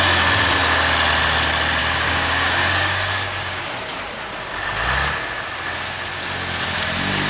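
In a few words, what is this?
car engine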